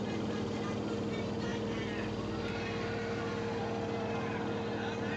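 LG direct-drive washing machine spinning at a steady speed. It gives an even running hum with two constant pitched tones over a broad whooshing noise.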